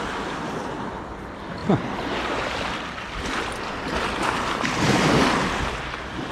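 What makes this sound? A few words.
lake waves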